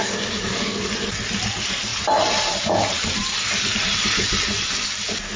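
Gochujang- and soy-marinated chicken breast slices sizzling steadily in hot oil in a stainless steel pan. Near the middle, two sharp knocks against the pan, a little over half a second apart.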